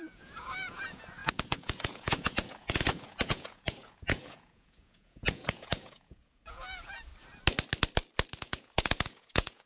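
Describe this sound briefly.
A flock of Canada geese honking and clucking as it circles in low over the decoys, in runs of short sharp calls.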